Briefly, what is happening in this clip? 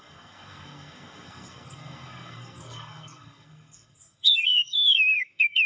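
Male oriental magpie-robin (kacer) singing a rapid run of varied whistled notes, many sliding up or down.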